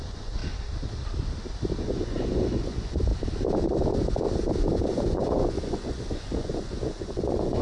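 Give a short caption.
Wind noise on the microphone of a Sony Xperia 1 V smartphone recording video outdoors with its intelligent wind filter switched off, while the person filming runs.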